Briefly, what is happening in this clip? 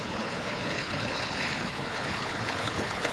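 A train running along the track: a steady rumble that grows slowly louder as it approaches.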